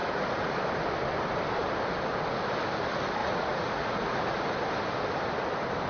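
Steady wash of ocean surf: an even noise with no distinct events.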